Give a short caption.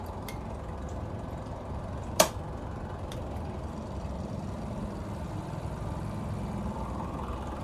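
Electric fuel pump of a rebuilt Fischer Panda 8000i diesel generator running faintly while priming.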